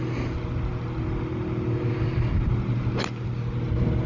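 A golf iron striking the ball on a full swing: one sharp, crisp click about three seconds in, over a steady low mechanical hum.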